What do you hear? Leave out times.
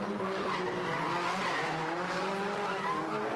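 Drift cars sliding through a mountain-pass corner: engines revving at high rpm with tyres squealing. The engine note falls and climbs again as the cars work through the bend.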